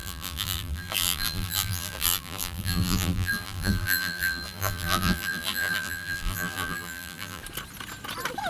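Wooden cart drawn by a pair of water buffalo, rolling over rough ploughed ground: irregular knocks and clatter from the wooden yoke and cart, a low rumble, and a thin high squeak that comes and goes. The sound cuts off abruptly a little before the end.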